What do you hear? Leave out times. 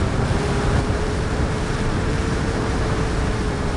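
Onboard sound of an 800mm foam RC Corsair in flight: its electric motor and propeller whining, the pitch rising and falling with the throttle, over a steady rush of wind on the microphone.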